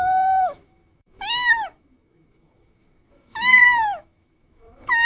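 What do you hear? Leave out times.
Kitten meowing repeatedly in a high voice.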